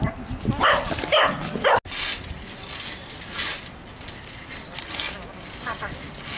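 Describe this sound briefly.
A dog barking.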